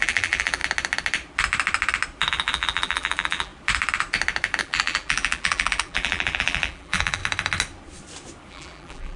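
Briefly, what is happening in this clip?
Typing on an MW75 stacked acrylic mechanical keyboard with Aflion Inks V2 tactile switches, Akko ASA-profile keycaps, tuned Durock V2 stabilizers and foam and tape mods: fast, dense keystrokes in runs broken by short pauses.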